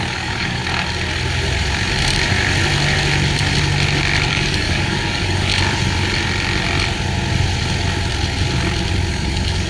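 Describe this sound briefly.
Cessna 182H's six-cylinder Continental O-470 engine and propeller running steadily, heard from a camera mounted outside the aircraft.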